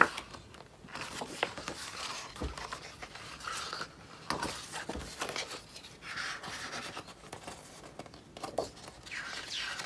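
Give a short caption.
Pages of a hardcover photobook being turned by hand.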